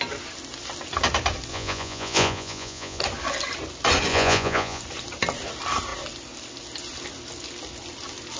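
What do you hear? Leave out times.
Slotted wooden spatula stirring and scraping fried rice and scrambled egg around a hot pan, with a light sizzle underneath.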